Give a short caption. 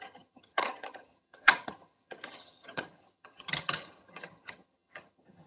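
Plastic toy cookware and utensils clacking and knocking on a toy kitchen stove: irregular taps and clatters.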